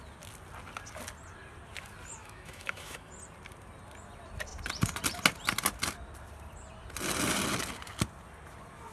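Handling noises from potting work: scattered sharp clicks and knocks, a quick cluster of them about halfway through, then a short rustling hiss lasting under a second.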